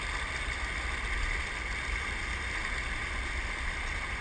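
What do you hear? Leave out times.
Steady rush of river current over a shallow riffle, with low wind buffeting on the microphone.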